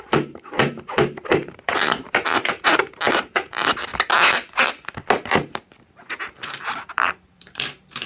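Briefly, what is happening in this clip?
Hands handling and rubbing an inflated latex balloon.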